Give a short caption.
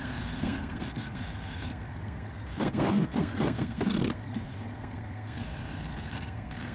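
Turning tool cutting a spinning sapele blank on a wood lathe.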